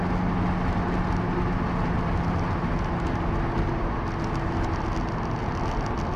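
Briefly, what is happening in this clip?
Honda S2000's four-cylinder engine cruising at high speed, heard inside the cabin under heavy wind and road noise; its note slowly falls in pitch as the car slows.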